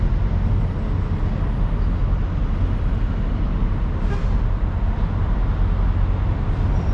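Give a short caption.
Tour bus diesel engine idling, a steady low rumble and hum that holds the same level throughout.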